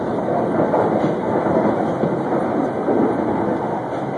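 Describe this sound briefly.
Steady rolling rumble of a candlepin ball running back along the alley's ball-return track.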